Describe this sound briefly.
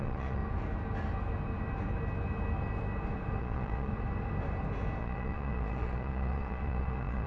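Interior running noise of a Class 458/5 electric multiple unit at speed: a steady rumble of wheels on rail with a steady electric traction whine in several pitches. A few clacks come from the wheels over rail joints.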